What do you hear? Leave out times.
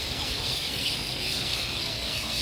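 A dense chorus of many birds calling and chattering at once, unbroken throughout, over a steady low rumble of city traffic.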